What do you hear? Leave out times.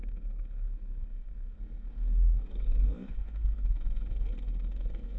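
Beta Xtrainer 300 two-stroke enduro motorcycle running as it is ridden over snow, heard from the rider's helmet under a heavy low rumble.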